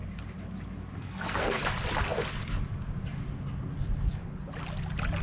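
Hooked largemouth bass splashing at the water's surface, once about a second in and again near the end, over water lapping against the boat hull.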